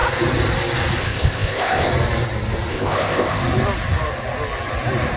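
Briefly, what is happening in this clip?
Large multirotor crop-spraying drone spinning up its rotors and lifting off.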